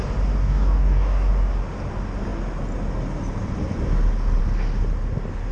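Outdoor background rumble, heaviest in the deep low end and wavering in strength, easing off about two seconds in and swelling again near the four-second mark.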